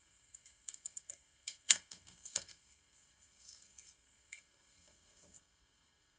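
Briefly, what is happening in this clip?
Masking tape being handled and torn by hand and pressed down over a ski binding's toe piece.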